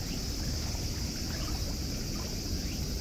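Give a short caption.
Small waves lapping at the lake shore with wind rumbling on the microphone, over a steady high insect drone.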